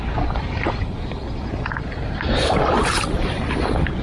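Boots squelching and sloshing through waterlogged marsh ground and standing water. The loudest wet splashing swell comes about three seconds in.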